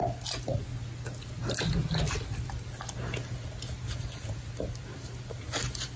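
Great Dane puppy chewing a feather: faint, scattered crunches and clicks of its teeth on the feather, the sharpest one under half a second in.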